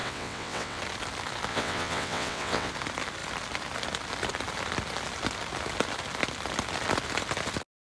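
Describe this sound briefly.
Pouring rain pattering on a tent's fly, heard from inside the tent.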